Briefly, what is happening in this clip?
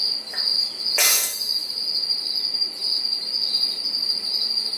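A cricket chirps steadily throughout with a high, pulsing tone.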